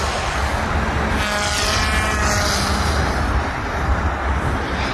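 Small electric RC helicopter whining briefly as it passes, the tone swelling and sweeping in pitch for about a second and a half, starting about one and a half seconds in. A steady low rumble runs underneath.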